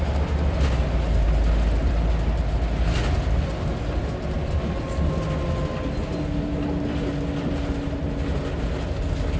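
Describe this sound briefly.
Scania DC9 9.3-litre five-cylinder diesel of a double-decker bus running at a steady idle.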